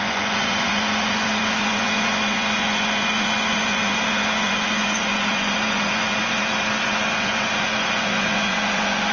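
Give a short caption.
CNC milling machine running a 6 mm high-speed-steel endmill through thin sheet metal under flood coolant: a steady hum with a faint hiss.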